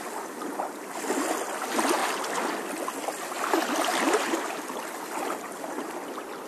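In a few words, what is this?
water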